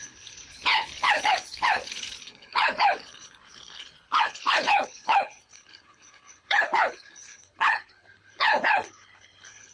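Small black dog barking repeatedly at a toy snail, in quick runs of two to four sharp barks with short pauses between.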